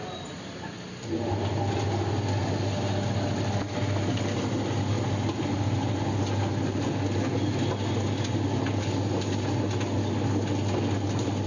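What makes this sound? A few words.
chicken plucker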